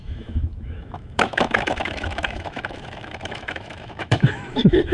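A quick run of sharp clicks and cracks on ice-glazed pavement, starting about one and a half seconds in and lasting about a second, then scattered ticks and one loud crack near the end.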